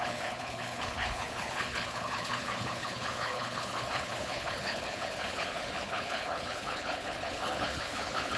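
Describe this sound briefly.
Several O gauge model trains running on tubular track: a steady whir of the motors mixed with the rattle of wheels over the rails.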